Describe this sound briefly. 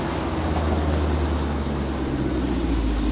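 Car engine running at low speed: a steady low hum with an even haze of outdoor noise.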